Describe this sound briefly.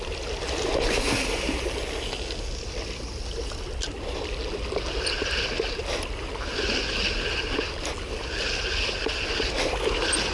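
Small waves lapping and gurgling against breakwater rocks, with the on-and-off whir of a spinning reel being cranked as a lure is retrieved.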